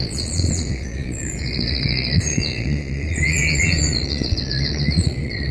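Small songbirds singing, a run of quick trills and down-slurred chirps, over a low rumble of background noise; it all cuts off abruptly at the end.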